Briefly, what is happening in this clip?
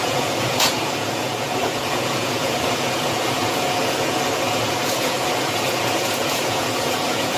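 Steady whirring hiss of the stove running under a wok of heating oil.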